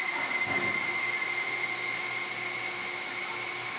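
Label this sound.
machinery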